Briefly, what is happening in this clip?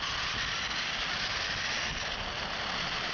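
RC car's motor and drivetrain whining as it drives, the pitch rising and falling with the throttle over a rumble of tyres on pavement.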